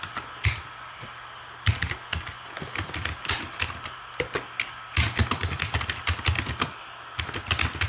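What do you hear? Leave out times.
Typing on a computer keyboard in uneven runs of quick keystrokes.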